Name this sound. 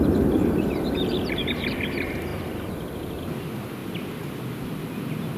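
songbird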